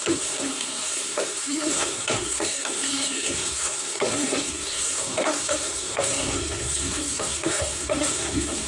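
Chopped onions and green chillies sizzling in coconut oil in a nonstick pan while a wooden spatula stirs them, with irregular clicks and scrapes of the spatula against the pan over a steady frying hiss.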